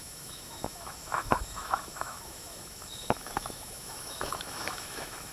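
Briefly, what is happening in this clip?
Steady high-pitched chorus of night insects such as crickets, with irregular light clicks and a few soft knocks scattered through it.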